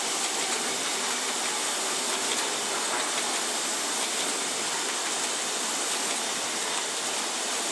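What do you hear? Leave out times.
Paper-finishing machines running: a loud, steady rushing hiss with no clear rhythm, typical of the air blowers and vacuum pumps that feed sheets on folding and booklet-making lines.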